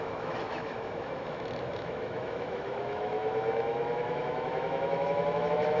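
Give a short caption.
The E-Do Model SkyEye RC plane's single electric motor and propeller whine steadily.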